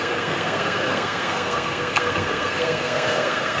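Steady mechanical hum with a few faint steady tones, and a single short click about two seconds in.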